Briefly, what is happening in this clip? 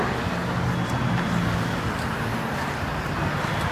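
City street traffic noise: the steady sound of vehicles, with a low engine hum.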